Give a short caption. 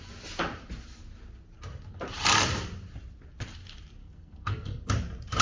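Scattered knocks, clunks and scrapes from a steel rolling tool cabinet being tipped over and fitted with casters, with several short bursts of a cordless drill driving the caster screws.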